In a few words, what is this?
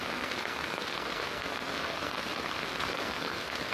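rain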